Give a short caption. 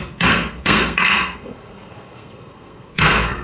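Hammer blows forging hot steel on a swage block. A quick run of five comes first.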